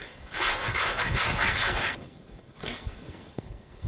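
Butcher's knife scraping in a run of quick strokes, about four a second, with a faint metallic ring, then one short stroke.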